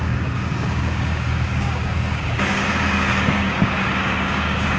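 Hino truck's diesel engine running steadily, heard from inside the cab; about two and a half seconds in it gets louder and a steady hiss joins in.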